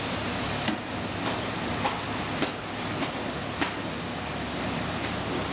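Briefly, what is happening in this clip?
Semi-automatic toilet paper roll packing machine running.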